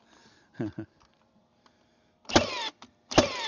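Nail gun firing three times about a second apart, each shot a sharp crack with a short whir after it. A few light knocks come before the first shot.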